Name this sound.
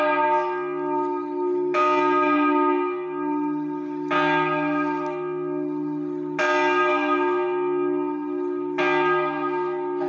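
church bell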